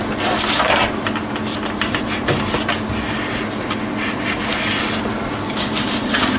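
Hands pressing and rubbing cardstock, paper scraping and rustling with small taps as the folder is pushed down onto score tape; the loudest scrape comes about half a second in. A faint steady hum runs underneath.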